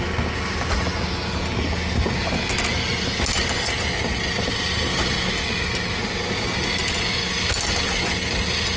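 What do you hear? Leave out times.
K'nex slider ball lift running: irregular sharp plastic clicks and clacks as the balls and lift parts knock.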